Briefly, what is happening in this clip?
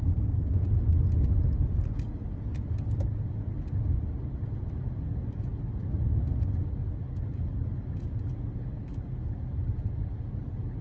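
Driving noise heard inside a moving car's cabin.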